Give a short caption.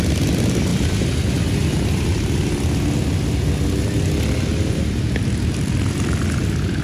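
A procession of large touring and cruiser motorcycles riding past, their engines making a continuous, loud low rumble.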